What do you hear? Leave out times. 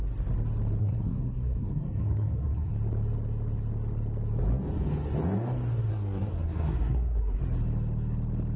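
Mitsubishi Lancer Evolution IX's turbocharged 4G63 inline-four running through a full Megan Racing exhaust with the catalytic converter deleted: a steady idle with four short throttle blips, the last one longest.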